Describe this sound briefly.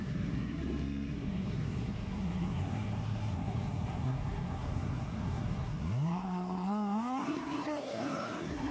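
Performance engines idling with a low, steady rumble.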